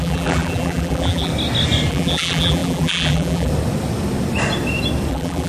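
Lovebirds chirping: a quick run of about five short high notes, then two sharp, loud chirps about two-thirds of a second apart, with a few softer calls before and after.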